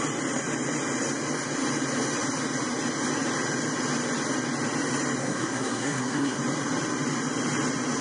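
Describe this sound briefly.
Freight train's boxcars and tank cars rolling past: the steady noise of steel wheels running on the rails.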